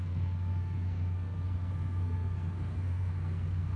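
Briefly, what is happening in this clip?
Boat engine running steadily: a constant low drone with a faint steady whine above it, heard from on board.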